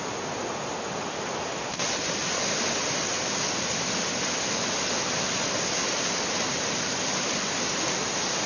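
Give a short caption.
Steady rushing roar of a river in flood, fast white-water rapids running high after heavy rain.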